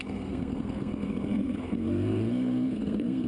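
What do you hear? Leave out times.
Dirt bike engine revving up and down repeatedly while riding a rough trail.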